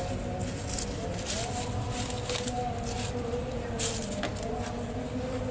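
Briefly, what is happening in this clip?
Paper or wrapping being crinkled and rustled, with a handful of sharp crackles at irregular moments, over a steady background hum whose pitch wavers slightly.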